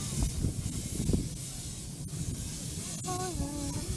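Steady hiss of steam from the narrow-gauge steam locomotive pulling the train, with the low rumble of the moving train underneath and two sharp clicks about two and three seconds in.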